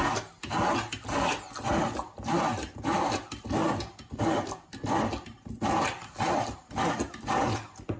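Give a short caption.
Immersion blender blending mayonnaise in a glass bowl as the emulsion thickens.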